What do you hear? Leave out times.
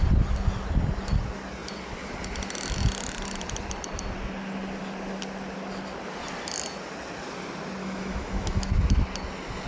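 Spinning fishing reel worked by hand, its mechanism clicking and whirring in several short spells over a steady low hum. Loud low buffeting on the microphone comes and goes.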